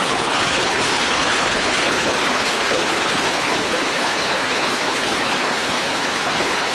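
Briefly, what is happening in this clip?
Water rushing steadily over a shallow, ledged waterfall and rapids.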